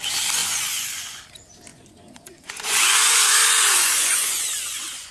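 Handheld power tool, such as a drill or grinder, run in two bursts: about a second and a half, then after a short pause about two and a half seconds. Each burst is a loud, hissing, high-pitched noise.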